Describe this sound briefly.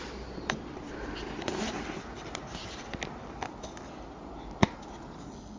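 Handling noise from a hand-held camera: fingers rubbing and tapping on it.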